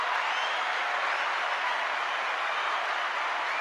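Canned crowd applause with some cheering: a steady, dense wash of clapping that starts to taper off near the end.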